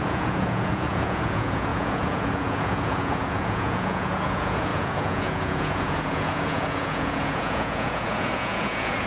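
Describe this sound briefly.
Steady road traffic noise, with engines and tyres, as cars and a 2002 NABI 40LFW transit bus drive past.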